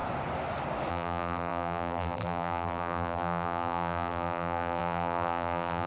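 Steady outdoor background rumble, with a couple of faint clicks.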